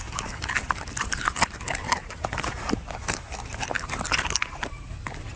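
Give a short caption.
A dog chewing and crunching food with its mouth near the microphone.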